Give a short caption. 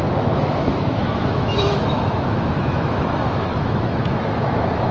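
Steady low rumble of outdoor background noise.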